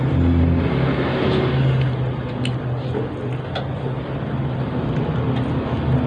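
Close-miked chewing of french fries, soft mouth sounds with a few small sharp clicks, over a steady low background hum.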